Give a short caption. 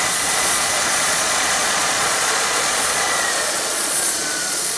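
ATJ model gas turbine engine running with a loud rush and high whine.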